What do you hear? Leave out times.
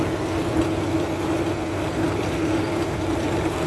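A boat's engine running steadily at an even pitch, a constant drone.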